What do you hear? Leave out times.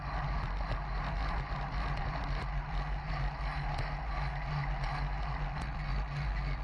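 Steady wind rush buffeting the microphone of a bike-mounted action camera while riding a road bike at speed.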